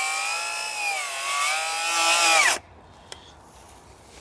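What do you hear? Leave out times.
Hercules brushless cordless circular saw cutting across a dry maple log at full blade depth. The motor whine sags in pitch under load and recovers, and the saw stops and restarts several times with gaps between the runs: it is struggling to get through the hardwood.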